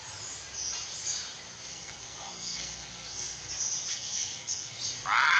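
Hill myna vocalizing: faint scattered high chirps, then one loud, harsh call about four and a half seconds in.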